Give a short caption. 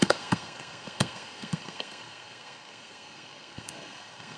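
Computer keyboard keystrokes.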